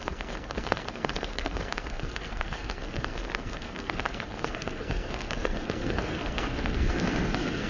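Rain falling on an umbrella overhead: a dense, steady patter of drops hitting the canopy. A louder rushing noise starts to build near the end.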